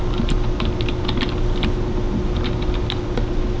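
Computer keyboard being typed on: a run of light, irregularly spaced key clicks.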